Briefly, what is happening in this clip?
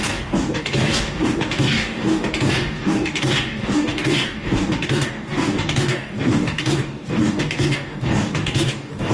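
Old stationary engine running slowly.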